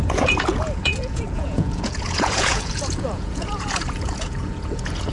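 A hooked kingfish being brought alongside a small boat: water splashing at the hull, with a louder splash about two seconds in, over a steady low rumble of wind and water, with scattered knocks.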